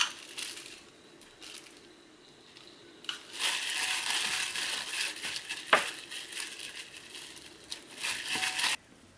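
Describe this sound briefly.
Dry roasted seaweed (gim) crackling and crinkling as a hand in a plastic glove crushes and tosses it in a glass bowl, loud and dense.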